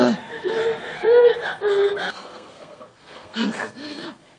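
A woman's short, high-pitched whimpering cries, followed by fainter gasping breaths about three and a half seconds in.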